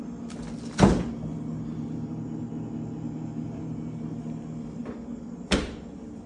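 Two sharp bangs, like doors shutting: a loud one about half a second in, just after a brief hiss, and a second one near the end. A steady low hum runs underneath.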